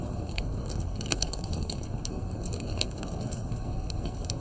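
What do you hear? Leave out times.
Wood fire crackling: irregular sharp pops and snaps over a steady low rush, with no rhythm to the pops.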